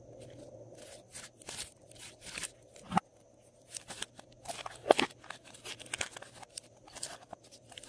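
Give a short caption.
Clear green slime squeezed, stretched and pulled by hand from a plastic container, giving quick runs of crackling, popping clicks with short pauses between them.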